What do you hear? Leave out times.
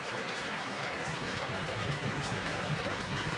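1925 American 18-inch engine lathe running under power with a steady mechanical clatter from its gearing and drive, while the tool takes a cut in the turning work.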